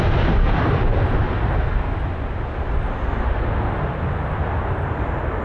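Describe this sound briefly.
Boeing 717's twin rear-mounted Rolls-Royce BR715 turbofans at takeoff power through the takeoff roll and climb-out.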